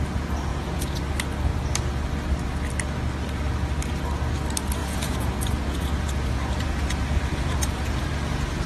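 A gray squirrel feeding from a wooden feeder box: small irregular clicks and crackles as it rummages and chews, over a steady low rumble.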